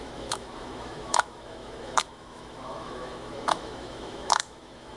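Sticky slime being squeezed and stretched by hand, giving six sharp clicking pops about a second apart as trapped air bursts out of it.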